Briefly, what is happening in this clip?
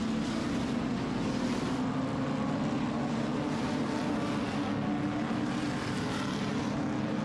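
A field of stock cars racing around a short oval, engines running loud and steady, with individual cars sweeping past now and then.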